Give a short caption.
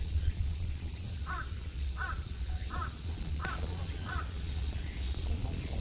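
A bird calling repeatedly.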